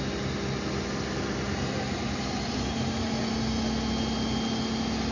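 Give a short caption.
Mobile crane's diesel engine running steadily with an even hum while it lifts a precast concrete bridge girder.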